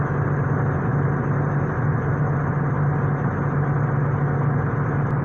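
Diesel engine of a machine idling steadily while it charges a flat excavator battery through jumper cables.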